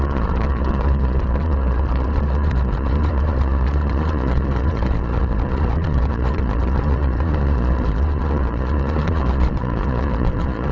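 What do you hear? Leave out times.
Honda ATC 70 three-wheeler's small single-cylinder four-stroke engine running steadily while being ridden.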